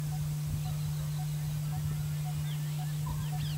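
Birds calling: a short low note repeated about twice a second, with scattered higher chirps and whistles. A steady low hum runs under them throughout.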